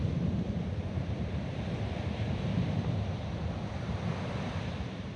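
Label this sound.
ocean waves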